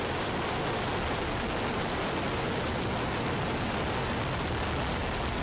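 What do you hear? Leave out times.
Loud, steady rushing noise of the Proton-M rocket's first-stage engines at liftoff.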